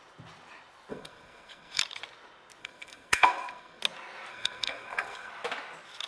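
Scattered sharp clicks and light knocks, the loudest about three and a half seconds in, as a hand works the ignition key switch of a 2013 Triumph Trophy motorcycle, with handling noise around it.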